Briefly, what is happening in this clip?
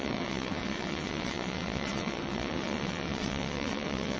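Automatic tunnel car wash running over a car.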